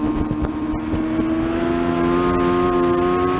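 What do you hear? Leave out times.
Sport motorcycle engine running hard at high revs at track speed, its note holding fairly steady with a few sudden steps in pitch at gear changes, over steady wind rush on the microphone.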